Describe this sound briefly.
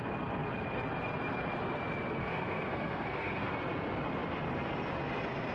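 Four-engine military transport aircraft running overhead. First comes the turbofan roar of a C-17 Globemaster III, with a high whine that slowly falls in pitch.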